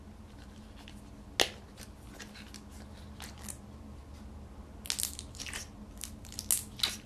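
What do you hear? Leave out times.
Hands handling a pink snap-lock plastic tub of slime over a glass dish.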